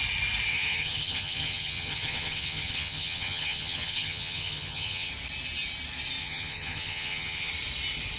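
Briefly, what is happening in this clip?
Stick welding arc crackling in short broken runs on the steel shaft of a bulldozer final drive. After a sudden cut, a handheld angle grinder runs steadily against the steel shaft, grinding down the weld.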